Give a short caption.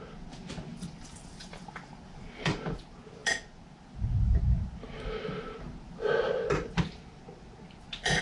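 Kitchen handling noises from dishes and utensils during food preparation.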